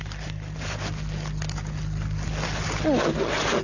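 Handling noise from a phone held in the hand, with fingers rubbing and rustling near its microphone. A brief vocal sound comes about two and a half seconds in.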